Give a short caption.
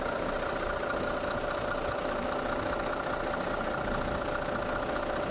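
Iveco Stralis 450's Cursor 10 straight-six diesel idling steadily with its cooling fan turning. The engine has just been restarted after a thermostat replacement and is warming up.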